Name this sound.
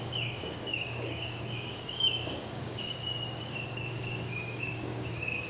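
marker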